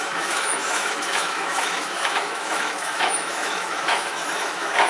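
Pedals of a gym cardio machine being worked: a steady mechanical whirr with a knock about once a second from each stride.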